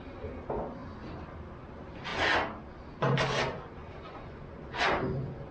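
Spreader scraping and smoothing freshly mixed body filler (Bondo), in four separate rasping strokes.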